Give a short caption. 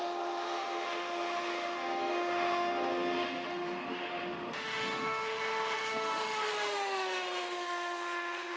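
Formula Predator's single-seater race cars with 600 cc motorcycle engines, screaming at high revs. The high, multi-toned wail falls in pitch several times as cars go by.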